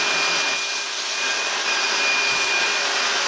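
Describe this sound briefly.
Vacuum cleaner running steadily: a constant rushing noise with a steady high whine.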